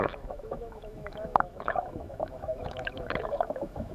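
Sea water heard through a submerged camera: a loud rush of water right at the start, then muffled gurgling with scattered small clicks and knocks over a faint steady hum.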